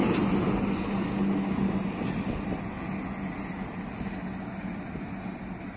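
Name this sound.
train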